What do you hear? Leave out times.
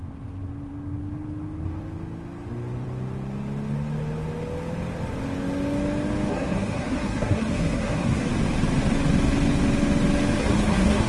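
Mk8 Golf R's turbocharged four-cylinder engine at full throttle, heard from inside the cabin, its revs climbing in steps through several upshifts.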